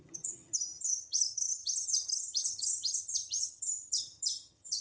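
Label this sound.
saffron finch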